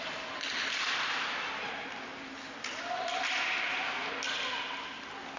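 Sharp knocks and thuds from play echoing in a large arena, about four of them, over a swelling hiss of background noise, with voices calling out.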